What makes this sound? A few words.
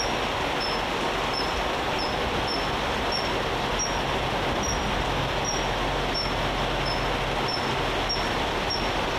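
kingfisher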